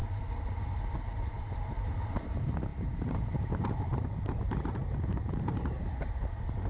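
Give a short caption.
Wind buffeting the microphone of a bike-mounted camera on a fast road-bike descent, over a steady rumble of tyres on asphalt.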